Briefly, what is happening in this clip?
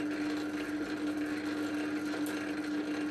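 Electric cable-stripping machine running with a steady motor hum as insulated copper cable is fed through its rollers and blades.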